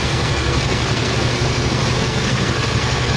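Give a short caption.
Truck's diesel engine running steadily, heard from inside the cab as a constant low hum.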